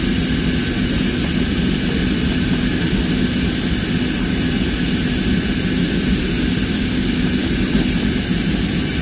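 Steady cabin noise inside an Airbus A320-family jet airliner on its landing approach: the drone of the jet engines and the rush of air past the fuselage, with a steady low hum under it.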